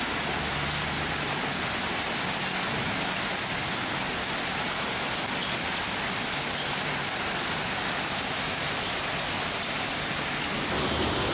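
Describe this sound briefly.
Heavy hail, stones about 2 to 3 cm across, falling with heavy rain onto parked cars and the street: a steady, dense rattle and hiss.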